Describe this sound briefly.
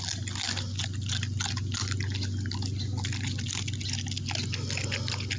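An old German Shepherd chewing raw rabbit meat and bone, with irregular crunches and clicks from her teeth, slow and uneven. A faint steady low hum runs underneath.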